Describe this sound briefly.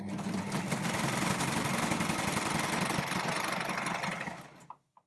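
Brother four-thread overlocker (serger) stitching a seam in folded ribbing.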